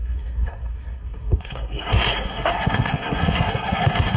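Ladder hoist's small gas engine being pull-started with the choke on: a knock about one and a half seconds in, then it catches at about two seconds and runs at low throttle with a fast, even beat.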